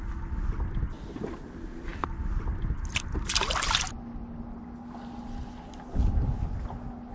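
A released smallmouth bass splashing at the surface as it kicks free from the hand, about three and a half seconds in, over low wind rumble on the microphone and water against the boat. A faint steady hum runs through the second half.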